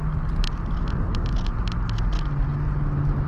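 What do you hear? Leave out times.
Wind rumbling across the microphone of a handlebar-mounted camera on a moving bicycle.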